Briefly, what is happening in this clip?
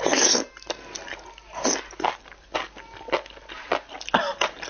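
Close-miked eating: wet chewing and lip smacking on soft, saucy food, irregular and continuous.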